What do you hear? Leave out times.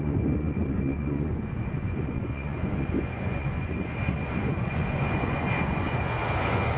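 Boeing 747-400's four jet engines at take-off power.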